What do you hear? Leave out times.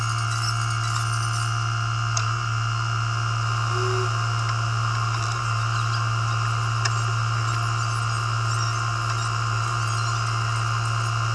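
JCB telehandler running, a steady low drone with a thin high whine over it.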